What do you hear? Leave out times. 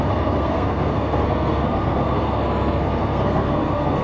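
Caterpillar C9 ACERT inline-six diesel of a 2004 Neoplan AN459 articulated transit bus, heard from inside the bus. It runs steadily.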